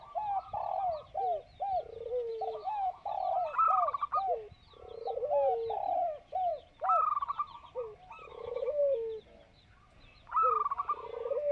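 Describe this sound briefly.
Spotted doves, zebra doves and collared doves cooing together in overlapping calls.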